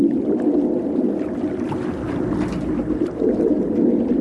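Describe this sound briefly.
Underwater ambience: a steady muffled low drone with faint scattered clicks above it.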